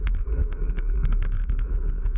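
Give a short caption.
Wind buffeting and road rumble on a handlebar-mounted GoPro while riding a road bike over rough, cracked asphalt, with steady rattling clicks from the bike and camera mount shaking.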